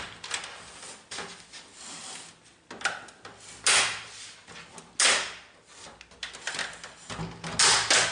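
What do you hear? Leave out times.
A series of short plastic clicks and knocks, with scraping between them, from the Brother laser printer's plastic top cover and housing as its hooks are released and the cover is worked free with a screwdriver.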